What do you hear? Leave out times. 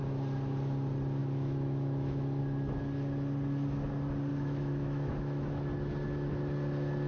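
Outboard motor driving a small fishing boat at cruising speed: a steady engine drone with the rush and hiss of water and spray along the hull.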